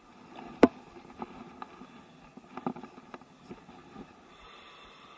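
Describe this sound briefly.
Handling noise close to the microphone while a fishing pole is held under load.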